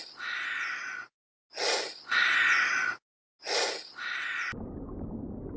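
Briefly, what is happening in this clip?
Herring gulls calling: a quick series of about seven sharp calls, each sliding down in pitch.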